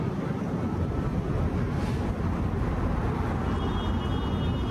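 Loud, steady city street traffic noise, with a faint high-pitched tone joining near the end.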